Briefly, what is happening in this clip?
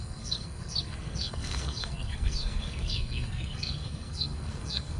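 Birds calling in open country.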